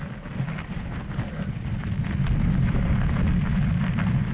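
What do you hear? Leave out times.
Wind rumbling on the camera microphone of a mountain bike in motion, over the crunch and rattle of the tyres and bike on a loose dirt and gravel trail.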